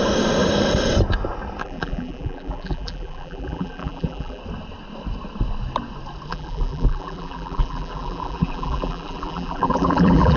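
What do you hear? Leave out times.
Scuba diver's regulator breathing underwater.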